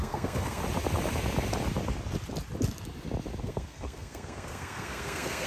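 Wind buffeting the microphone, with surf washing on the beach behind it.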